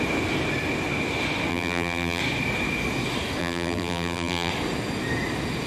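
Moscow Metro Moskva-2020 train moving along the station platform: a steady rumble of wheels on rails with a thin, steady high whine above it.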